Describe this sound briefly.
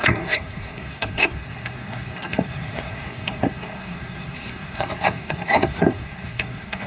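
Scattered light metallic clicks and clinks of hand wrenches and a socket tool working a bolt on engine parts, irregularly spaced.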